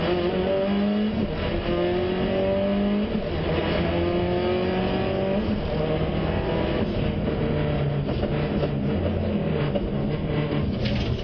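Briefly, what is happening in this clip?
Subaru Impreza STI rally car's turbocharged flat-four engine heard from inside the cabin, accelerating hard through the gears: its pitch rises again and again and drops at each gear change.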